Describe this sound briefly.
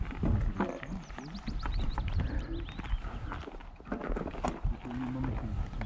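Mountain bike rolling along a gravel track: tyres crunching over the stones.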